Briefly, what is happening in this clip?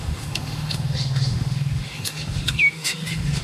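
Close eating sounds of a man eating fried fish and rice by hand: chewing and lip smacking with many short wet clicks, over a low steady hum. A bird chirps a few times.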